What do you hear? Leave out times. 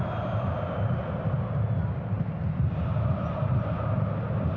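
Football stadium crowd.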